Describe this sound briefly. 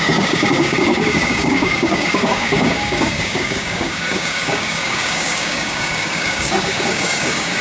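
Steam locomotive No. 52322, a Lancashire & Yorkshire Railway 0-6-0, moving on the line.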